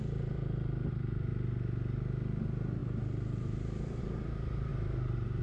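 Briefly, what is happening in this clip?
Motorcycle engine running steadily while being ridden along the road.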